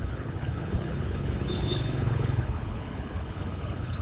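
A small motor vehicle's engine running close by over steady street traffic noise, getting louder about two seconds in.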